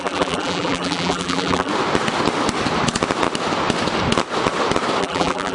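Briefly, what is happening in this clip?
Xplode "Smile From Hell" (CNY305) firework cake firing nonstop.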